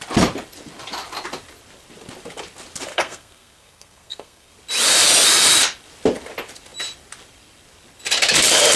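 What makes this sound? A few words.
cordless drill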